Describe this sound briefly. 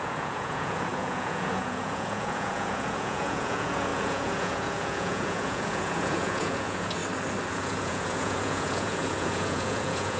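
Olympia ice resurfacing machines running as they drive over the rink: a steady, even machine noise with a low engine drone underneath.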